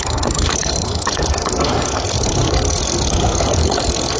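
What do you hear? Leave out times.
Spinning reel's drag clicking in irregular spurts as a gar pulls line off it, the sign of a fish running with the bait, over a steady low rumble.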